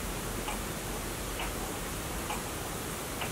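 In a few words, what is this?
clock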